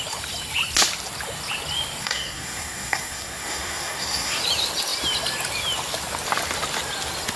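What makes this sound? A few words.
machete chopping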